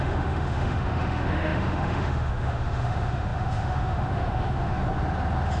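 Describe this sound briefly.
Motorbike engine running steadily under way through city traffic, heard from a camera mounted on the bike.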